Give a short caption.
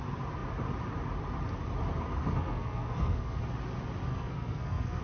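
Steady cabin noise of a 2001 Nissan Maxima GLE cruising at freeway speed: tyre and road roar with wind noise on a windy day, a constant low rumble throughout.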